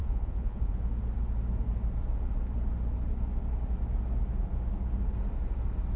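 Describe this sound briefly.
Steady low rumble of a car's engine and tyre noise heard inside the cabin while driving at speed.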